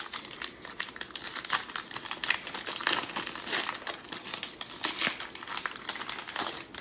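Foil trading-card pack wrapper crinkling and being torn open by hand: a run of irregular crackles that dies away just before the end.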